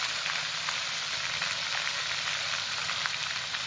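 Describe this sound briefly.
Wet masala paste of onion, ginger and garlic sizzling in hot mustard oil in a kadai: a steady frying hiss with scattered crackles and pops.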